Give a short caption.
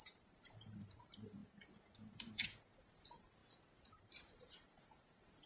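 Dense insect chorus: a loud, unbroken high-pitched drone.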